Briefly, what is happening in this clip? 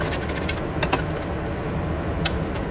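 Crisp toasted bread sandwiches scraped and shifted across a steel plate with a wooden spatula and by hand: a few short, scratchy scrapes and light taps at irregular moments.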